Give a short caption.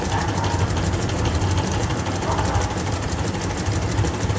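Small Manson hot-air engine with a glass piston running steadily: a rapid, even mechanical ticking from the piston and valve with each turn of the flywheel, over a low hum.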